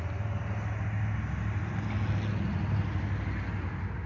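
Steady low rumble of motor vehicles, with no sharp events.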